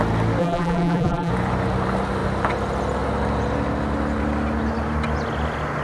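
A motor vehicle engine running steadily, a low even hum with little change in pitch.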